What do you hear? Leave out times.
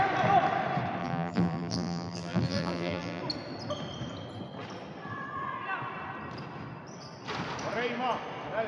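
A basketball being dribbled on a wooden indoor court, with sneakers squeaking and players shouting, all echoing in a large gym.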